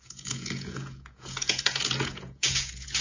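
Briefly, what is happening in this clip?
Fingers squeezing and poking thick white slime in a tub, giving a run of sharp pops and squelches as trapped air bursts.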